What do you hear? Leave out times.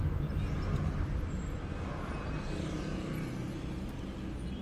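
Car driving through city streets.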